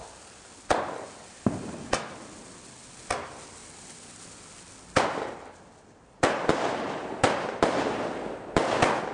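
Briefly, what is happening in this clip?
Consumer firework cake firing shot after shot, about twenty sharp bangs at uneven intervals, each trailing off in a hiss.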